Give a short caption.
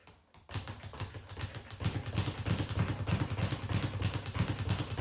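Speed bag being punched in quick succession, the bag rattling against the rebound platform in a fast, continuous drumming of thuds.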